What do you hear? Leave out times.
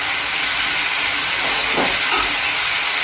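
Turkey involtini sizzling steadily in a frying pan of sauce, with a few sharp pops and spatters.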